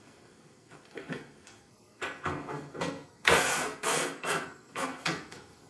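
Power drill-driver driving wood screws into the wooden slats in a string of short bursts, the loudest about three and a half seconds in.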